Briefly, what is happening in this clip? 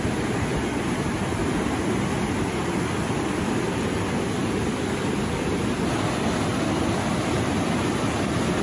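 Fast mountain creek rushing and splashing over boulders in whitewater.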